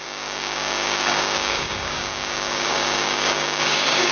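A steady, noisy drone with a low hum running under it, from the soundtrack of a film-clip montage played over loudspeakers. It grows a little louder over the first second or so.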